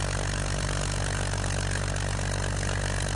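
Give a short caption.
Spitfire FR XIV's Rolls-Royce Griffon V12 engine idling steadily on the ground, its pitch holding even.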